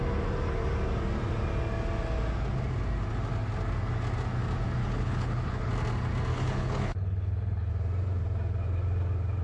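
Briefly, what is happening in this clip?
Polaris Ranger side-by-side running as it is driven, heard from inside the cab, a steady engine hum with road and wind noise.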